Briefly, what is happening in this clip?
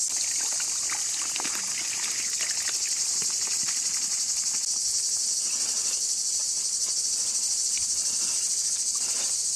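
Steady, high-pitched chorus of insects shrilling without a break.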